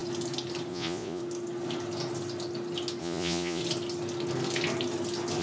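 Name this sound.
running water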